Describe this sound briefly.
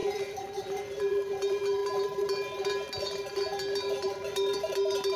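Bells on a moving flock of sheep ringing and clanking continuously as the animals walk, many bells jangling together.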